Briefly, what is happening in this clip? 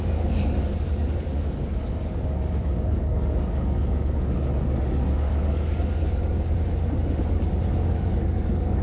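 Train moving along the track, heard from on board: a steady low rumble.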